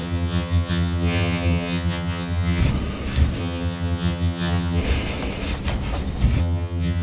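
A black crayon scratching across a wall in short drawing strokes, over a low steady hum, with two sharp clicks, one midway and one near the end.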